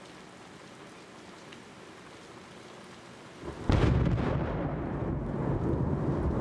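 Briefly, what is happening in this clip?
Steady rain.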